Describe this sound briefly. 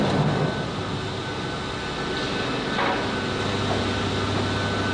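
Steel-bar handling floor in a bearing factory.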